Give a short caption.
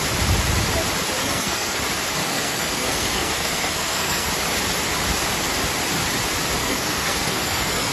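Steady rush of falling water running into a pool.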